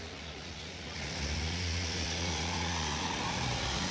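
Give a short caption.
City street traffic: cars and motor scooters passing.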